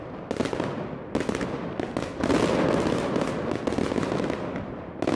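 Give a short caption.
Fireworks display.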